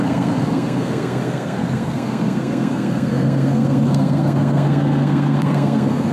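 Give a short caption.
Engine and road noise heard from inside a moving car at highway speed, steady with a low engine hum.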